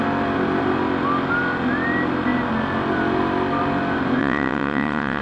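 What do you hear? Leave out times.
Car running on the road, heard from inside the cabin: steady engine and road noise.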